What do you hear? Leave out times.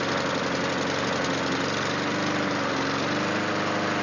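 Walk-behind lawn mower's small four-stroke engine running steadily at speed with its oil- and gas-soaked air filter off.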